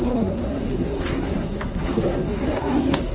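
The last held chord of the prelude fades out in the first half-second. Then come low, indistinct voices with scattered rustles and small knocks.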